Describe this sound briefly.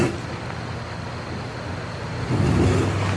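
Fast floodwater rushing across a road, loud and rumbling.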